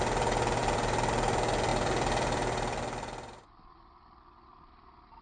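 Fire truck engine running, loud and steady, heard from on the truck. It fades about two and a half seconds in, and the sound then drops to a much quieter background.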